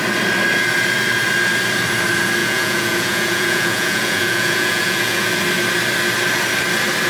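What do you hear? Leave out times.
Electric meat grinder starting up and running steadily with a motor whine while grinding partly frozen thick-cut bacon through its plate.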